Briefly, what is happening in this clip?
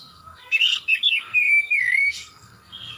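Oriental magpie-robin singing.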